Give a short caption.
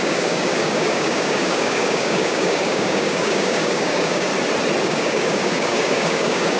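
Mountain creek in flash flood, muddy water racing over its gravel bed: a steady, unbroken rush of water.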